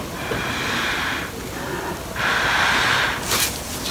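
A person breathing out twice through the nose, soft and hissy, each breath about a second long, the second a little louder. A few faint ticks follow near the end.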